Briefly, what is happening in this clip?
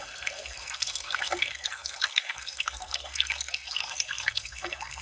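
A thin stream of water trickling from a bamboo spout and splashing into a small pond, with a steady patter of drips.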